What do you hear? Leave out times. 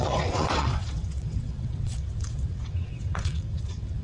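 Stainless steel perforated spoon stirring cooked biryani rice in a nonstick pan.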